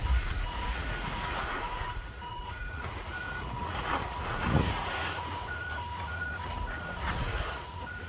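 Skis scraping over packed snow, with wind rumbling on a handheld camera's microphone. Short high beeping tones at a few fixed pitches switch on and off irregularly over it, and a louder swoosh comes about four and a half seconds in.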